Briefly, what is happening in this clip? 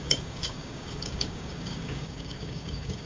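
Small metal clicks and clinks as the copper pipe of a pressure gauge is fitted and threaded onto a brass fitting on a miniature steam boiler.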